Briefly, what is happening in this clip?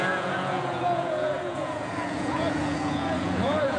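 A pack of Ford Focus midget race cars running on a dirt oval: several four-cylinder engines revving together, their pitch rising and falling as they go through the turns.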